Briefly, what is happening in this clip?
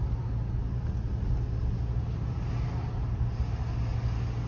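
Inside a moving car's cabin: the steady low rumble of the car driving along the road.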